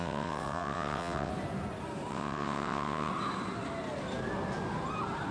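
Several voices crying out, their pitch gliding up and down and overlapping, over a steady rushing noise.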